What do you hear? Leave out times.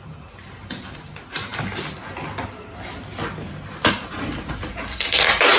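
Cardboard mailer and paper packaging rustling and crinkling as a parcel is opened by hand, in scattered short bursts.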